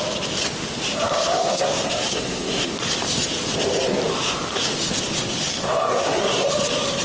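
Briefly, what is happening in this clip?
Crochet hook and acrylic yarn rustling and scratching as single crochet stitches are worked, close to the microphone.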